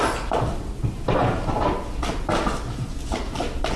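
Several light clicks and taps at irregular intervals, over a low steady hum.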